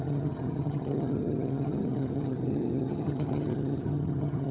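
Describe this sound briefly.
125 cc pit bike's single-cylinder engine under way, heard from on the bike.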